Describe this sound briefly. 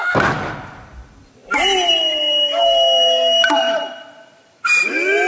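Traditional Japanese hand-drum (tsuzumi) players' drawn-out vocal calls (kakegoe), three long cries that slide in pitch, each broken off by a sharp ringing tsuzumi stroke.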